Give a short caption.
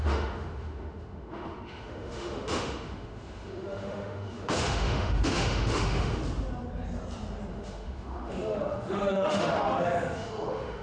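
Loaded barbell with rubber bumper plates set down and dropped on rubber gym flooring during repeated lifts.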